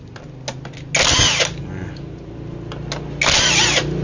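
Power tool with an 8 mm socket on a long extension spinning in two short bursts, about half a second each, undoing bolts on a Honda Supra Fit engine. A steady low hum runs underneath.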